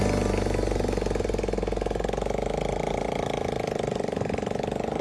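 Small fishing boat's engine running with a rapid, even pulsing beat.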